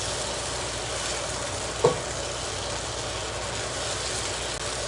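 Pancakes frying in a pan with a steady sizzle, and one short knock about one and a half seconds in.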